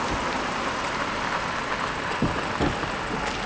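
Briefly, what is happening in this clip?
Power-operated fabric soft top of a Mercedes-Benz E-Class Cabriolet closing.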